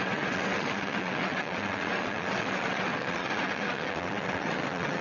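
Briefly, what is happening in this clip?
Steady, loud din of a tractor assembly plant's floor: machinery running with a constant hum and a few steady tones, no single sound standing out.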